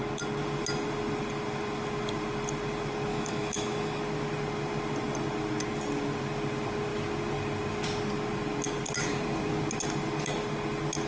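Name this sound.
dental explorer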